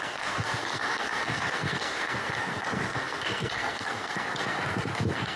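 Audience applauding steadily, many hand claps merging into a continuous patter.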